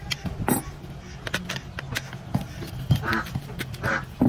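Light clicks and scrapes of a screwdriver and fingers working the brass contact strips of an opened plastic power strip. Several short animal calls sound in the background, and two sharp loud sounds come about four seconds in.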